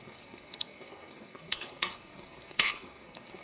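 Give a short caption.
A spoon stirring pasta and shredded cheese in a stainless steel saucepan, with about five sharp clinks and scrapes against the pan.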